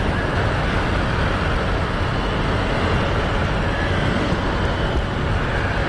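Motorcycle riding steadily along the road: steady engine and road noise, with wind rushing over the microphone.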